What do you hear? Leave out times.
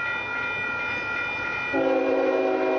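An approaching diesel freight locomotive sounds its air horn.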